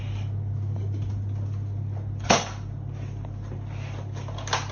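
Toy foam-dart blaster firing with one sharp snap about two and a half seconds in, then a few quieter clacks near the end, over a low steady hum.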